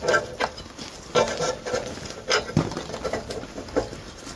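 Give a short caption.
Scattered clicks, taps and rustles of hand work under the car as the muffler's exhaust bolts are put back in.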